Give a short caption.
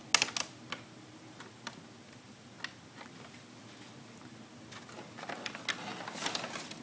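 Crumpled packing paper and cardboard crackling and clicking in irregular bursts as a cat shifts about inside a cardboard box, with quiet gaps between.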